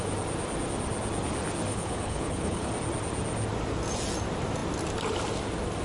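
Steady outdoor wind and river noise while a hooked fish is fought on a spinning rod. A short hissing splash comes a little past halfway, as the fish thrashes at the surface, followed by a small sharp splash.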